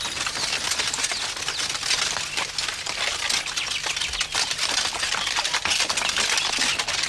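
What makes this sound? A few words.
birds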